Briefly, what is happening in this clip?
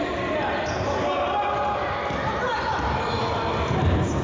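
Futsal ball kicked and bouncing on a wooden hall floor, with players and spectators calling out throughout; everything echoes in the large hall.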